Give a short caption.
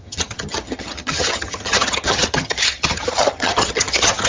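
Plastic packets and wrappers crinkling and rustling as small items are handled and packed, with small clicks and knocks of plastic cases on a hard countertop. There are several longer stretches of rustling.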